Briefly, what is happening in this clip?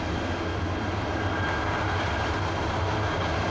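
Airbus A321 turbofan engines running at low thrust on the runway.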